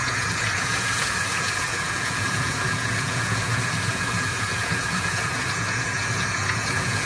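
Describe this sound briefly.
Tap water running steadily from a sink faucet and splashing over a small puppy held under the stream.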